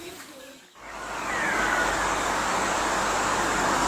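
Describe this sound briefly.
A car drives past.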